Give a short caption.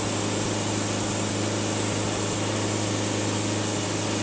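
Wood-Mizer portable band sawmill running steadily, its engine and band blade sawing a red cedar log.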